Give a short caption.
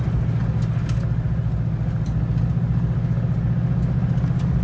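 Inside a vehicle's cabin driving on a gravel road: a steady low drone of engine and tyres, with scattered small clicks from the gravel and one louder knock late on.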